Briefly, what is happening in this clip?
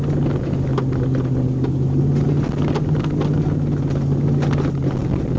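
Ford F-150's 4.6-litre V8 with an Airaid intake, heard from inside the cab while driving a dirt track.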